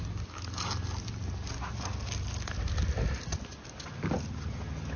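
Velcro strap being pulled and pressed closed around a bike frame tube, with the fabric battery bag rustling under the hands: a few short rips and scuffs.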